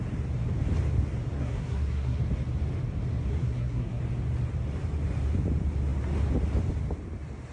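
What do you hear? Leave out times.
Wind buffeting the phone's microphone on the deck of a moving boat, a heavy steady rumble over the rush of water from the hull and wake.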